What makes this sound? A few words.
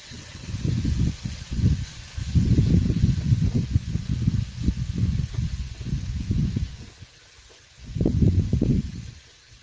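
sizzling meat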